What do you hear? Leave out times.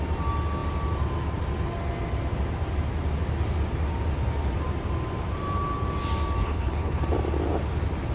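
CC201 diesel-electric locomotive idling with a steady low rumble.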